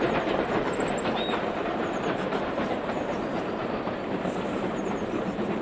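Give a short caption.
Steam train hauled by USA S160 2-8-0 locomotives working hard up the line, a steady mix of exhaust and running noise that slowly fades as it draws away. Small birds chirp now and then.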